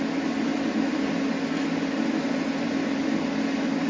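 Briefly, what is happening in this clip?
A welding machine humming steadily while switched on and waiting, ready for TIG welding aluminium.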